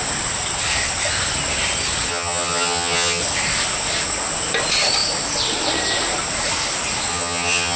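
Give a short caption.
Insects trilling steadily on one high, even pitch, with scattered light clicks and knocks.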